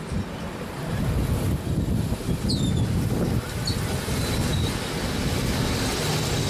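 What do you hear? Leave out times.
Ride-on miniature railway locomotive hauling passenger cars past, running steadily as it rolls along the track.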